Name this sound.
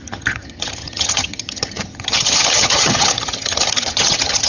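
plastic packaging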